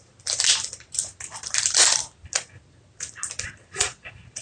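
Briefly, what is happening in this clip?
Plastic wrapper of a trading-card pack crinkling and tearing by hand as it is opened, in short irregular bursts with a few louder rips.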